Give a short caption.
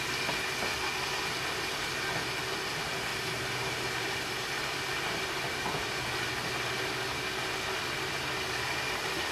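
Chicken strips sizzling steadily in a dry skillet with no oil, stirred with a spatula.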